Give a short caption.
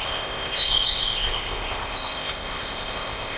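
Nature ambience.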